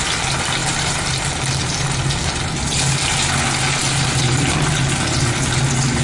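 Cornflour-and-spice-coated potato cubes sizzling steadily as they shallow-fry in hot oil, stirred with a wooden spatula. The sizzle eases about six seconds in, over a steady low hum.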